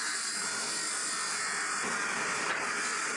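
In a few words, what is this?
woodworking machine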